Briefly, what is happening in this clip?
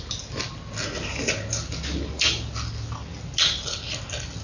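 Close-miked eating sounds: a person chewing and crunching a meal of rice with crisp fried salted fish and raw vegetables, giving many irregular crunchy clicks and wet chewing noises.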